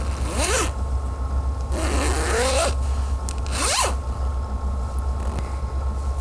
Sound effects > Objects / House appliances
OBJZipr-Blue Snowball Microphone Zipper, Jacket Nicholas Judy TDC
A jacket zipper.
jacket, foley, zipper